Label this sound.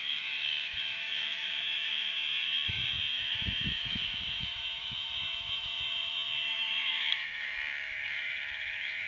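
toy motor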